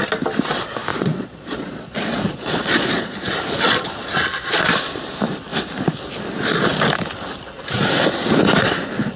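Shovel digging into soil: irregular crunching and scraping strokes as the blade cuts in and earth is lifted out.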